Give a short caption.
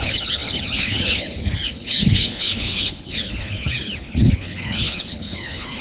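A dense chorus of many birds chirping and squawking at once, short overlapping calls throughout, with a few low thumps.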